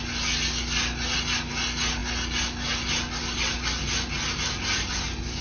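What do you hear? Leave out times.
A utensil scraping rapidly and steadily around a skillet, stirring cornstarch slurry into boiling brown gravy to thicken it. A steady low hum runs underneath.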